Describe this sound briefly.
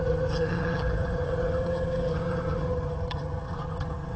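Electric drive of a power retractable car door running with a faint, steady whir as the door slides forward out of the quarter panel to close, with a few light clicks.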